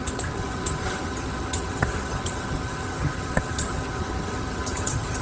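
Scattered light clicks of a computer mouse and keyboard, two of them a little stronger about two and three and a half seconds in, over a steady faint hum.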